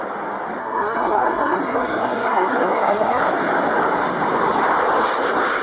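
Twin turbofan engines of an AIDC F-CK-1 Ching-kuo (IDF) fighter at takeoff power, a steady rushing jet noise through the takeoff run and lift-off. It grows louder about a second in and takes on a rising hiss near the end as the jet climbs away.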